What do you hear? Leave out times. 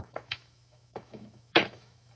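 Knocking on a door.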